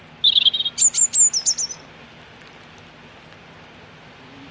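American robin singing one short burst about half a second in, lasting about a second and a half: a warbled note, then a run of quick, high, downslurred notes.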